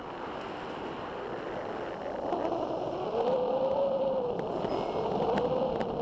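Wind rushing over the microphone of a paraglider's on-board camera in flight, growing louder, with a continuous wavering tone joining about two seconds in.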